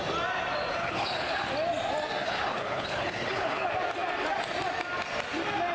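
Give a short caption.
Live game sound from an indoor basketball court: a ball bouncing on the floor, with many players and spectators talking and calling out over each other.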